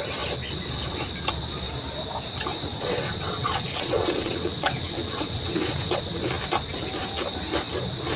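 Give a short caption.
Crickets trilling in a steady, unbroken high tone, with faint crunches and clicks of crisp puris being cracked open and eaten.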